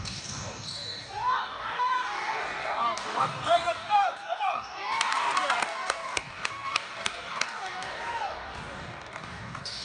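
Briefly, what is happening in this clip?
Basketball game in a gym: the ball bouncing on the hardwood floor while players and spectators call out, echoing in the large hall.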